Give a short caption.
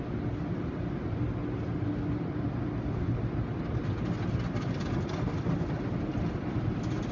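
Automatic tunnel car wash heard from inside the car's cabin: water spraying and splashing on the car over a steady machinery hum.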